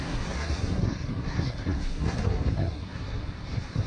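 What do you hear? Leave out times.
Wind rushing over an action camera's microphone on a fast downhill mountain-bike descent, a loud steady rumble, with the tyres running over the dirt trail and the bike rattling in many small clicks.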